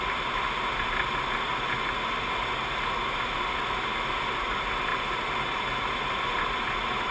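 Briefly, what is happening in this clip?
Steady cockpit noise of a C-5 Galaxy in cruise flight: an even rush of air and engine drone with a constant hum, unchanging throughout.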